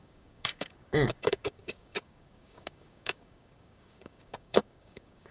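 Scattered light clicks and knocks of small objects being handled, irregular and spaced about a quarter to a second apart, with a brief low rubbing or murmuring sound about a second in.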